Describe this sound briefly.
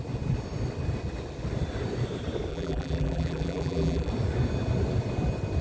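Steady low rumble with a faint hum from a running rooftop air-conditioning unit, heard up close at the open compressor compartment; the scroll compressor itself has not started although it is being called.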